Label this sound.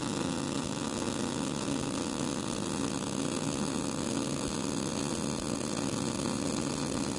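MIG welder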